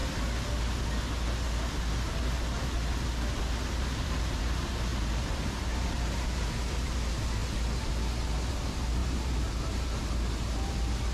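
Stern paddlewheel of the Michigan paddle-wheel cruise ship churning the lake water: a steady rushing splash over a deep, even rumble.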